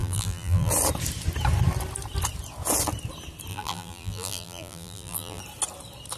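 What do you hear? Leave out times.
Instant ramen noodles being slurped and chewed close to the microphone.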